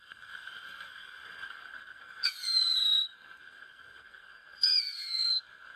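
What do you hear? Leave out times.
A ground fountain firework spraying with a steady hiss.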